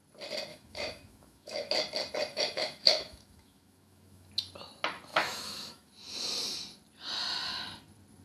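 Drink slurped through a plastic straw from a nearly empty wine glass, first two short sips, then a quick run of about eight gurgling pulls. A few sharp clicks as the glass is set down on the table, then three breaths, each about a second long.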